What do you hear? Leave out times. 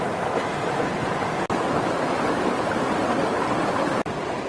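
Rocky creek running over stones: a steady rush of water.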